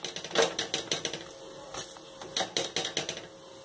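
Metal fork pressing and tapping a paratha on a hot tawa: a quick run of clicks and light scrapes as the tines hit the griddle, stopping about three and a half seconds in.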